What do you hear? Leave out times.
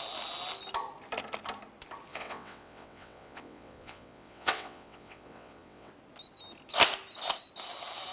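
Ratchet with a 13 mm socket on a long extension and swivel, clicking in two spells as it turns off the nuts on the starter solenoid terminals, with a few sharp metal knocks between.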